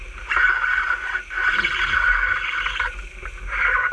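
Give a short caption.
Water rushing and splashing along the hull of an RS600 sailing dinghy moving at speed, with wind buffeting the microphone.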